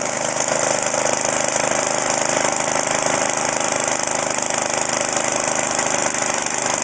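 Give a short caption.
Husqvarna DRT900E rear-tine tiller running under load as its tines dig through sod and soil. The engine runs steadily.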